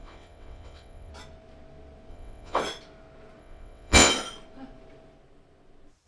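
Cups, glasses and dishes being handled behind a café counter while coffee is made: small clinks, then two louder knocks about a second and a half apart, the second the loudest, over a faint steady hum. The sound cuts off suddenly near the end.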